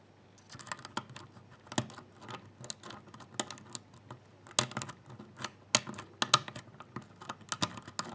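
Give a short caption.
Lock picking on a Schlage Everest pin-tumbler cylinder: a steel hook pick clicking and scraping against the pins in the keyway under tension, a long run of small, sharp, irregular clicks.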